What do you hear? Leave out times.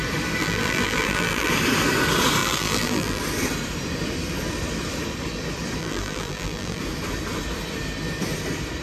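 Empty aluminium coal gondola cars of a unit train rolling past, with a steady rumble and clatter of wheels on rail.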